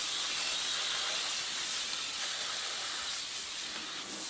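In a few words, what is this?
water spray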